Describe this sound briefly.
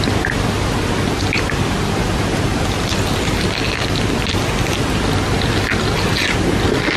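Biting and chewing into a large chocolate-coated bar packed with peanuts and peanut-butter puffed rice.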